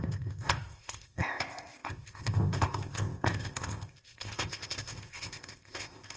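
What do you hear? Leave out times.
Steel C-clamp being unscrewed and pulled off a brake caliper.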